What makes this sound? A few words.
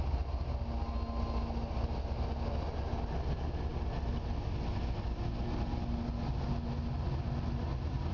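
freight train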